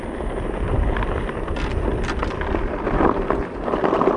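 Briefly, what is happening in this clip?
Wind buffeting a helmet-mounted action camera's microphone while riding an electric board over dirt.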